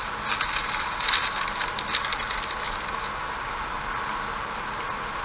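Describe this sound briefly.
Steady road and engine noise of a car cruising at about 80 km/h, picked up by a dashcam inside the car.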